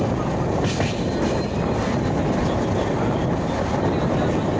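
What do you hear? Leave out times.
Passenger express train running along the track: a steady, even rumble of the coach and wheels on the rails.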